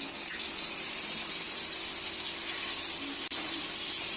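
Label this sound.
hiss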